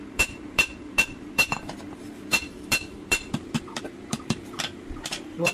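Hand hammer striking a red-hot machete blade on a steel anvil in steady forging blows, about two and a half a second, each with a metallic ring. The hammering stops about four and a half seconds in and a person's voice follows near the end.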